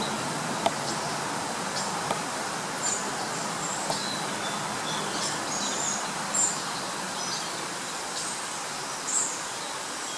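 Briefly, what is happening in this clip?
European hornets buzzing at their nest in a tree hollow, the low hum of their wings coming and going as they fly in and out. Short high bird chirps sound throughout over a steady outdoor hiss.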